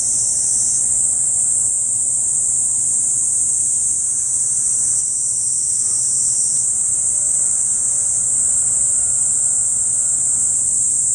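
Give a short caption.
Dense, steady chorus of insects, a shrill high buzz.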